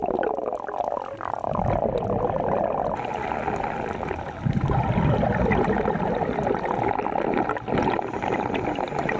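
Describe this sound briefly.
Scuba diver breathing through a regulator underwater.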